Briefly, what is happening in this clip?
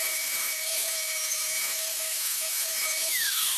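A few metal clinks.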